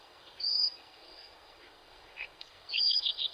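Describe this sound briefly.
Birds calling.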